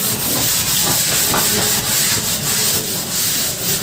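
A felt whiteboard eraser rubbed back and forth across a whiteboard in a run of soft, repeated swishing strokes.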